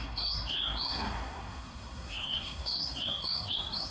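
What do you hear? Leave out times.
White-rumped shama singing.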